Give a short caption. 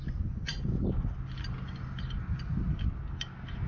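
Scattered light metal clicks and taps from a large pipe wrench being handled, over a steady low hum.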